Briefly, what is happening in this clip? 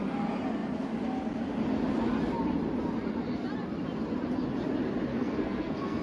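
Wooden roller coaster train (Cedar Point's Blue Streak) running down its drop and along the wooden track, a loud, steady noise of its wheels on the wooden structure, with voices over it.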